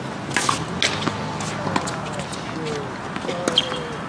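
Three sharp pops of a tennis ball on racket strings and a hard court, close together about a second in, followed by a few fainter clicks.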